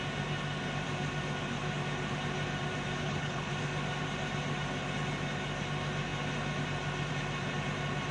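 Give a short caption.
A boat's engine running steadily, heard from on board the moving boat: an unchanging drone with a strong low hum and many steady overtones.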